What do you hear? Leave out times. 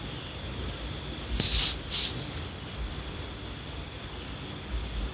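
A cricket chirping in the background: a high, steady trill in evenly spaced pulses.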